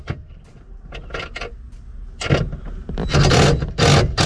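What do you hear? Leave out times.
Wrench work on a steering-column mounting bolt under the dash of a 1979 Buick Regal: a few light metal clicks.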